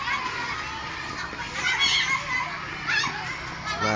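Schoolchildren playing, many high voices chattering and calling at once and overlapping one another.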